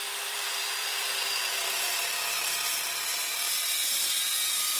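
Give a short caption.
Evolution S355MCS 14-inch dry-cut metal chop saw with a carbide-tipped blade cutting through 2-inch square steel tubing with an eighth-inch wall: a loud, dense cutting noise over the motor's steady high whine.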